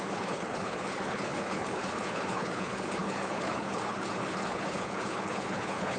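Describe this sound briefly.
Steam-driven vintage sawmill machinery running steadily, a dense rattling mechanical noise with a steady low hum and a click or two.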